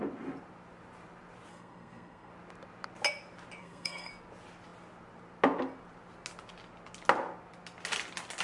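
Tableware set down on a table: a glass jam jar put down with a thump, then glass tumblers clinking twice with a short ring and set down with sharp knocks. Near the end comes a quick crinkly rustle as a plastic bread bag is laid down.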